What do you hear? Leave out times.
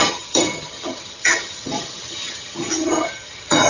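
Steel spoon stirring cubed pumpkin in a steel kadhai, clinking and scraping against the pan.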